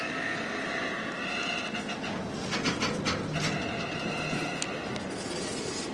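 Covered bogie hopper wagons of a freight train rolling past at close range, their wheels clacking over rail joints. Twice the wheels give a high steady squeal lasting about a second.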